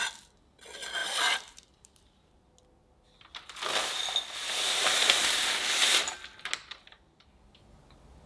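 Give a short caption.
Dark chocolate shavings rustling and scraping on a wooden cutting board.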